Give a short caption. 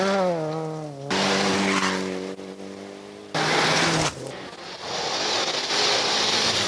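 Rally cars at speed on a dirt stage: engines rev up and down through gear changes as each car approaches and passes, over a hiss of tyres and gravel. The sound breaks off abruptly several times between passes.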